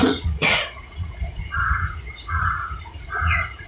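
A person coughing twice, a sharp cough at the start and a shorter one about half a second in, followed by three faint short sounds spaced under a second apart.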